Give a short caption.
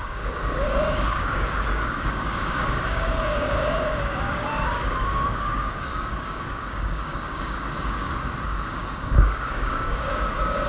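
Paragliding variometer beeping in quick chains, its pitch rising and falling in slow swings as the climb rate changes while circling in a thermal. Steady wind rush on the microphone underneath, with two brief thumps.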